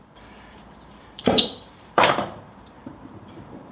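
Two sharp knocks about two-thirds of a second apart, each with a short ringing tail.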